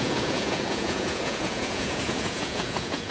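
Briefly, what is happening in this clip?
Freight train cars rolling past close by: steel wheels clattering over the rail joints.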